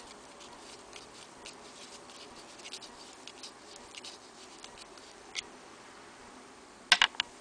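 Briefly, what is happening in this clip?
A brass clock weight being handled, with a few sharp clicks and knocks of metal on a hard surface.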